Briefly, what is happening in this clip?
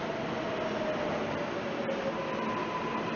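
New York City subway trains at a station platform: a steady rumble with electric motor whine.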